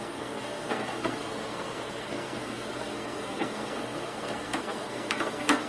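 Screwdriver working screws out of a plastic heater grille housing: a handful of small clicks and taps, the loudest about five and a half seconds in, over a steady background hiss.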